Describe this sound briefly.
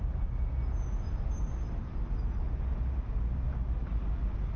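Road traffic: a steady stream of cars passing on a city road, a continuous low rumble.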